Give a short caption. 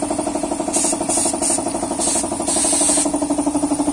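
Air compressor motor running steadily with a hum, feeding a paint spray gun.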